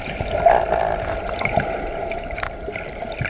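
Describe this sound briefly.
Muffled underwater sound picked up through a GoPro HD Hero's waterproof housing during a free dive: a steady hum with scattered sharp clicks.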